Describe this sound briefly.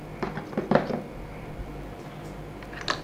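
A few light clicks and taps of small accessory bits and the plastic tray of a rotary tool kit case being handled.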